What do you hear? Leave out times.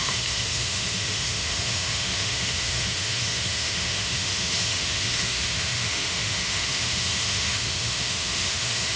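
Food sizzling as it fries in a hot pan while it is stirred, a steady hiss broken by a few sharp clicks.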